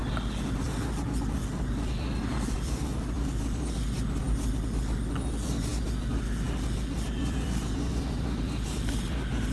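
Steady low background rumble, even in level throughout, with a few faint small ticks.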